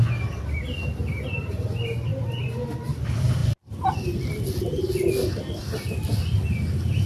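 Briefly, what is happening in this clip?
Small birds chirping, with many short, repeated notes, over a steady low hum.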